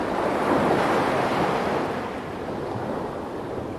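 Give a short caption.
Light waves washing onto a pebble beach.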